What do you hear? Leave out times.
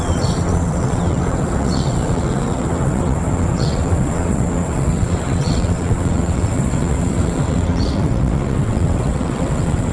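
Outdoor ambience of steady wind rush with birds chirping.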